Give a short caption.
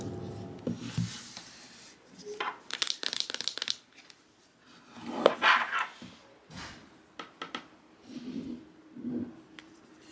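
Paper and cardboard tearing and rustling as an iPhone 13 Pro box is unsealed and its lid worked off, in a string of separate bursts.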